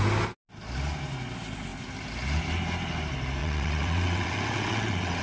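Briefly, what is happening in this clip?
A Shaktiman truck's diesel engine revving up and down under heavy load while its rear wheels spin in deep mud.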